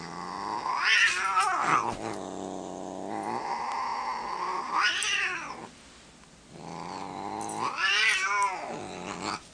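Siamese cat growling and yowling in three long drawn-out cries, each swelling into a rising and falling wail before it breaks off, as it swats at the dog.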